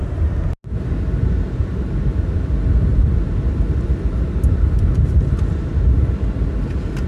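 Steady low rumble of a car heard from inside the cabin, with a brief dropout about half a second in and a few faint ticks in the second half.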